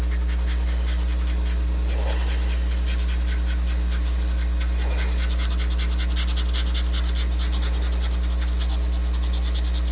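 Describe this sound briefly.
A coin scratching the coating off a scratch-off lottery ticket, over a steady low hum.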